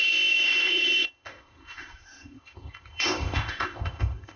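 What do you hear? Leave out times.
Car horn honked in a run of short honks.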